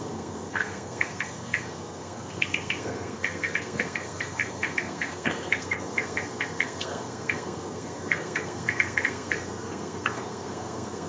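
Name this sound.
clicks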